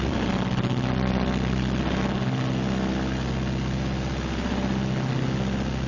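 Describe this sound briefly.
Steady drone of the Martin B-26 Marauder's twin Pratt & Whitney R-2800 radial engines and propellers in flight, with a slow, regular throb.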